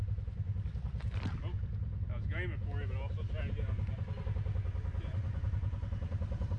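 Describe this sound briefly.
Kawasaki Teryx side-by-side's V-twin engine idling steadily.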